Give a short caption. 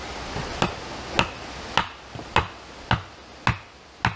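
Axe held short and hammered against a wooden stake to drive it into the ground.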